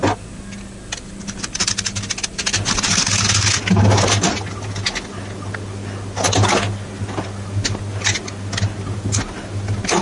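Hands working a plastic torch housing and its wires: irregular clicks, taps and rattles of plastic parts. A denser, louder burst of clatter comes about three seconds in, and another short cluster near the end.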